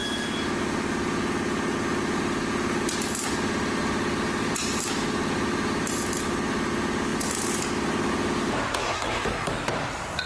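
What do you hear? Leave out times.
Stud-welder dent pulling on a steel car door.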